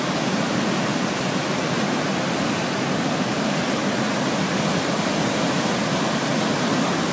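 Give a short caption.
Athabasca Falls.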